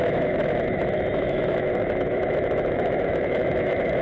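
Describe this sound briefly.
Small two-stroke gas-scooter engines running steadily, with voices mixed in.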